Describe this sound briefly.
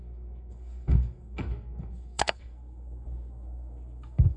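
Tea poured from a cast-iron teapot into a glass.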